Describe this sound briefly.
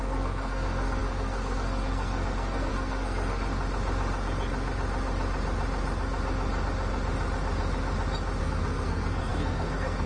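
Tow truck engine idling steadily, with a clattering knock in its tone.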